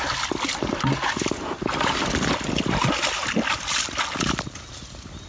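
Footsteps wading and squelching through shallow muddy water and soft mud, with irregular splashes and sloshes. The sharpest splash comes about half a second in, and the steps grow quieter and sparser near the end.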